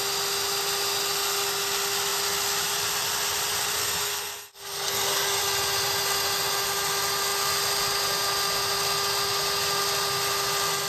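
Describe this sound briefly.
Bench drill running with a steady whine as a small bit drills holes into the ring groove of an aluminium truck engine piston.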